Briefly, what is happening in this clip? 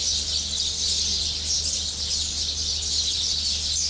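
Dense chorus of many small birds chirping continuously, over a steady low hum.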